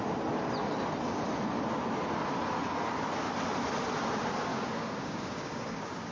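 Steady roar of road traffic, easing off slightly near the end.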